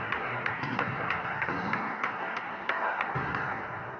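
Steady rhythmic clapping, about three claps a second, over a background of voices. The clapping fades out near the end.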